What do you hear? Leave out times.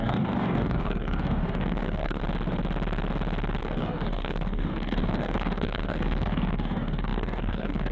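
The 3W two-stroke gasoline engine of a giant-scale RC model airplane runs loud and close at low throttle, propeller turning.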